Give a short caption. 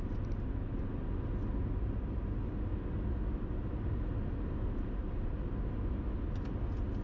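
Car driving at a steady pace: a constant low rumble of engine and tyres on the road, with a faint steady hum and scattered light clicks.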